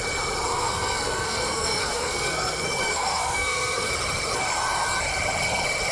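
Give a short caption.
Autofy Dusto 120 W handheld 12 V car vacuum cleaner running steadily with a high whine as its nozzle sucks dust and debris off a car floor mat.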